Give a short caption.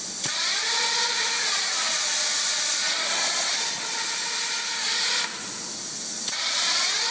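Plasma cutter's arc hissing loudly as it burns holes in a metal tube.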